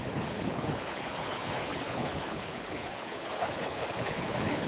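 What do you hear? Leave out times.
Wind buffeting the microphone in uneven gusts over a steady rush of sea waves; no distinct ship engine sound stands out.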